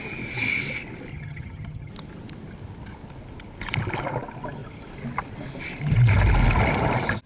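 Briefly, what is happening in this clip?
Scuba diver breathing underwater through a regulator.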